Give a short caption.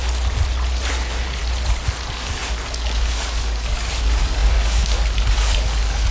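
Low wind rumble on a phone's microphone over a faint, steady trickle of water from a small garden fountain.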